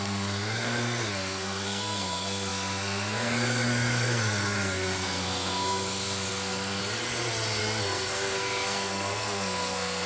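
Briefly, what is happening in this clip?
Bissell Helix upright vacuum cleaner running on carpet.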